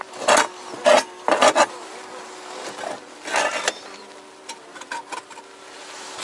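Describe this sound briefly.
Metal hive tool scraping dead bees and debris off the wooden hive floor and walls in several short strokes, clearing out the winter die-off. A faint steady buzz of bees runs under it.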